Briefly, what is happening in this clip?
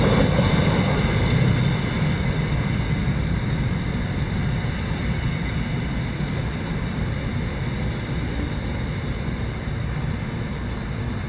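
Freight train of covered hopper cars rolling past, its wheels rumbling and clacking over the rail joints.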